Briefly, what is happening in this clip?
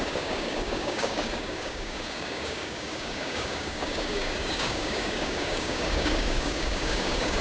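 Train cars rolling past on the track: a continuous rolling rumble and clatter whose loudness swells and eases several times.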